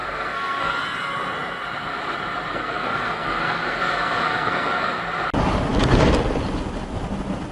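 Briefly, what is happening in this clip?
Motorcycle riding at highway speed: steady wind rush and engine noise.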